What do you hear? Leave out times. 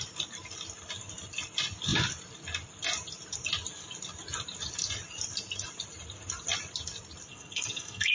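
Tap water running and dripping onto a wire birdcage in a stainless steel sink.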